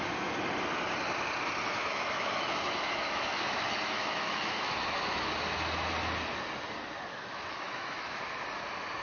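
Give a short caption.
Scania K340iB coach's diesel engine pulling away and accelerating.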